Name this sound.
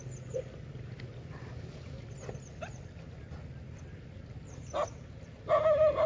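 animal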